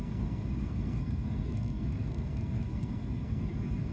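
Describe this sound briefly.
Steady low rumble of the engines and airflow inside a Boeing 737-800's cabin during the landing approach, with a faint steady whine above it.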